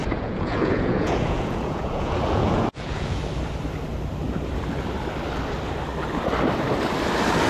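Sea waves washing against the shore, with wind buffeting the microphone. The sound cuts out for an instant about two and a half seconds in.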